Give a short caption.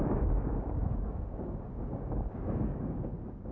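Thunder.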